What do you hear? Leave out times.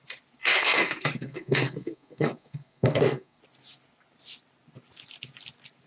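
Hockey trading cards and their boxes being handled.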